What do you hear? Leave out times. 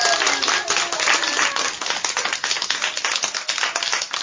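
A class of young children clapping in a dense, irregular patter.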